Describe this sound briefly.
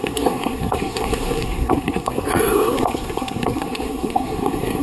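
Mountain bike rattling along a rocky singletrack: irregular sharp clicks and knocks from the bike's chain, frame and tyres hitting stones over a steady rolling rumble of tyres on dirt and gravel.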